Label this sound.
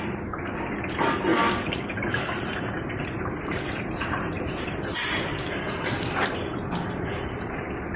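hose water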